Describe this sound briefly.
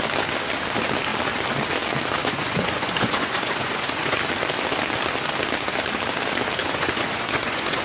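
Steady rain falling, with many separate drops ticking on nearby surfaces.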